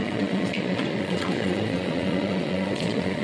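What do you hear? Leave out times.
Masala sizzling in a frying pan, with scattered crackles and light clinks of a spoon against the pan and steel pot as boiled lamb pieces are spooned in.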